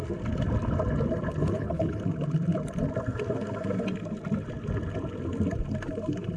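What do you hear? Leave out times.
Underwater sound picked up through a camera housing: a steady, muffled low rumble with the bubbling and gurgling of scuba divers' exhaled regulator bubbles.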